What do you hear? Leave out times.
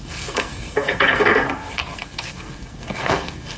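Brake pads scraping and clinking against metal as they are pulled out of a Lexus front brake caliper.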